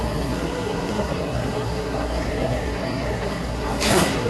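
A Taipei Metro train standing at an underground platform, giving a steady low hum, with a short sharp hiss about four seconds in.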